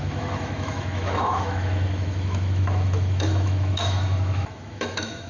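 Steel ladle stirring rice in liquid inside an aluminium pressure cooker, with a few sharp clicks of the ladle against the pot, the loudest about three and a half seconds in. A steady low hum runs underneath and stops shortly before the end.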